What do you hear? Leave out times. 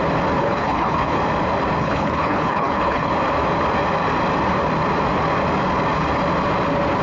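Sanriku Railway 36-100 series diesel railcar running steadily through a tunnel, its engine and wheel noise a constant loud din with no change in pace.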